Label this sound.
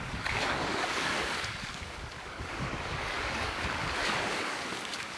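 waves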